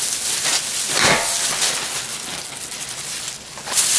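Steamed brown-rice and mugwort rice-cake dough turned out of a steamer basket onto a wooden cutting board, with one sharp thump about a second in, amid handling noise from the gloved hands and paper liner.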